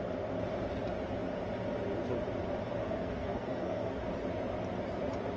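Steady mechanical drone of a cruise ship's machinery, heard from an open deck while the ship is under way.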